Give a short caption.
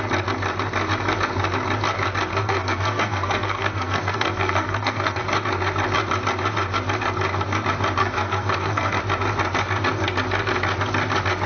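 A few light knocks.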